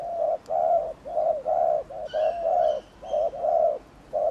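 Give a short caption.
Spotted dove giving its rapid 'gù' coo.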